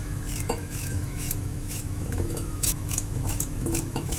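Kitchen knife cutting through a raw peeled potato held in the hand: a string of faint, crisp cutting strokes.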